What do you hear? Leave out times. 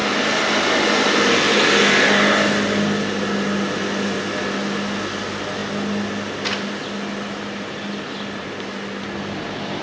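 City street ambience with cars passing on a cobbled street.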